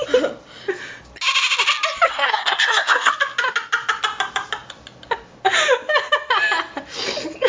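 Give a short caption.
A girl's vocal impression of a strange animal noise: a high, rapidly pulsing, wavering bleat like a goat or sheep, held in long stretches with short breaks for breath, mixed with giggling.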